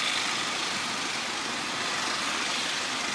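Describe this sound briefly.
Steady rush of breaking surf and wind with a low engine drone from fishing boats' motors underneath.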